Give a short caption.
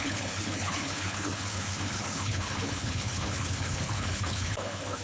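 Water lapping and trickling in a shallow koi tank as a hand moves a fish at the surface, over a steady low hum.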